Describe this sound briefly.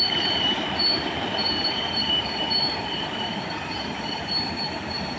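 Goods train rolling along the track, a steady rumble of wheels on rails that slowly fades.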